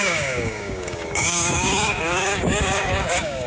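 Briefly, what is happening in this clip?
HPI Baja 5B's two-stroke petrol engine revving up and down as the buggy is driven.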